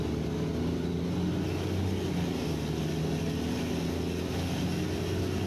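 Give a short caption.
Cummins ISBe 6.7 inline-six diesel of an Agrale MT15 city bus running through a free-flowing straight exhaust, heard from on board while driving. The engine note climbs and drops several times as the bus accelerates and the automatic gearbox changes gear.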